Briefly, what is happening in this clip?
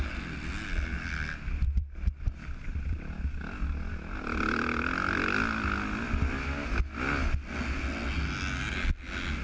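Yamaha motocross bike's engine under race throttle, heard from a camera mounted on the bike, its revs rising and falling again and again through the track's corners and jumps.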